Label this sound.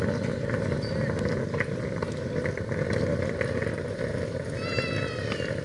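tennis ball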